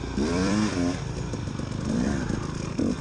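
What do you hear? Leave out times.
KTM 300 two-stroke dirt bike engine revving up and down in short bursts as the bike pulls away and rides along.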